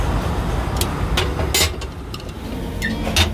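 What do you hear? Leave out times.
Cast-iron bungeoppang (fish-shaped bread) molds clanking several times as they are closed and turned over on the gas griddle, over a steady background rumble.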